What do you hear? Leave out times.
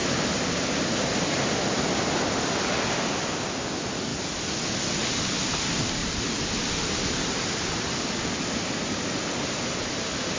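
Sea surf breaking and washing up a sandy beach, a continuous rushing noise, with wind buffeting the microphone.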